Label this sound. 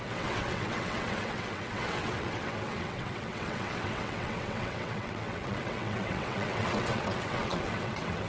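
frying pan sizzle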